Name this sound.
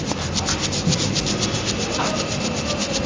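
hair rubbing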